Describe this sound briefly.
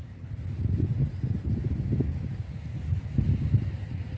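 Wind buffeting the microphone.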